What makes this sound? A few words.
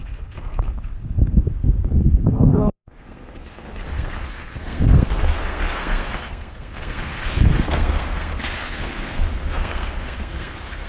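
skis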